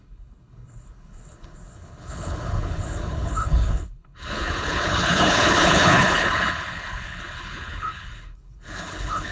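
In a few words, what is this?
car audio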